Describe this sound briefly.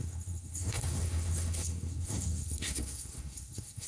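Fingertips scratching and picking at sandy soil, making faint scattered scrapes and ticks as the dirt is worked away from a stone point stuck in the wall of a hole.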